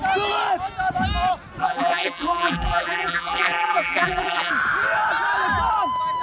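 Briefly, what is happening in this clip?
Many young voices shouting and calling out over one another.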